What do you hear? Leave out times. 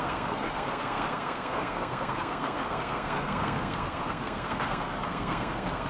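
Heavy, steady rain pouring down in a thunderstorm, with a low rumble of thunder underneath that swells at times.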